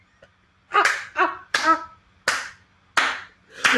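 A man laughing hard in about six short, sharp bursts, starting about a second in.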